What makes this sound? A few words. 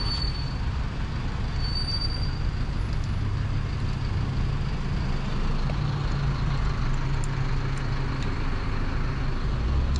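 bus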